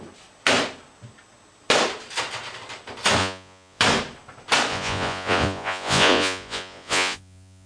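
A run of loud bangs and crashes, like things being slammed and knocked over, coming at irregular intervals for about six seconds from half a second in.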